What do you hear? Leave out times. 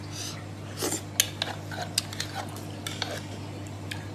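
Metal spoon and fork clinking and scraping against a ceramic bowl while eating noodle soup, in scattered short clicks.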